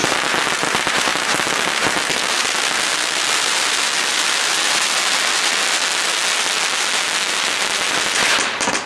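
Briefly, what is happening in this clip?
Ground firework fountains spraying sparks with a dense, continuous hiss and crackle.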